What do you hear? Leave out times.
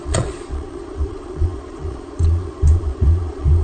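Small DC gear motor of a Meade LX200 Classic RA drive running with a steady low hum, while test-probe clips are handled on its encoder board.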